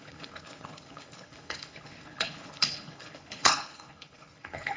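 Wooden spoon scraping and knocking against a bowl and a stainless steel pot as squid pieces are tipped into the sauce and stirred: quiet at first, then a string of sharp knocks, the loudest a little after three and a half seconds in.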